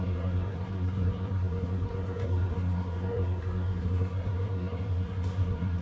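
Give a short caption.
Steady low mechanical hum of a supermarket interior, with a few constant tones over it and a couple of faint ticks.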